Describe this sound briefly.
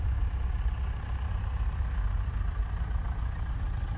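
Several vintage tractor engines running at low revs as the tractors pull slowly past one after another, with a crowd chattering.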